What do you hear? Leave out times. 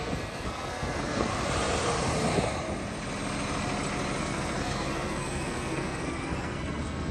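Diesel engine of a 2011 Autocar Xpeditor garbage truck, a Cummins ISC 8.3-litre inline six.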